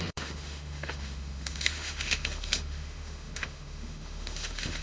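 Glossy catalogue pages being handled and turned: a run of short, crisp paper rustles and flicks in two clusters, over a low steady hum.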